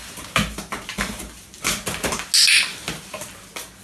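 A puppy's paws and claws scrabbling and tapping in a cardboard shoe box and on a laminate floor: irregular light scratches and taps, the loudest a brief scrape nearly two and a half seconds in.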